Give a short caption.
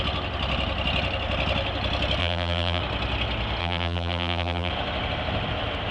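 A 1949 Corbitt T-22 truck's gasoline engine running steadily as the truck pulls away.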